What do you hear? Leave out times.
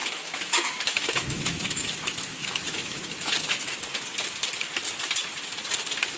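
Hail mixed with rain pelting a wooden deck: a dense, steady patter made of countless small ice-pellet impacts. The hailstones are mostly pea-sized, with some nearly ping-pong-ball size.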